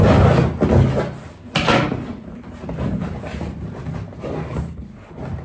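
Cardboard shipping box being handled and pried open by hand: rustling and scraping of the cardboard, with a short, louder rasp about two seconds in.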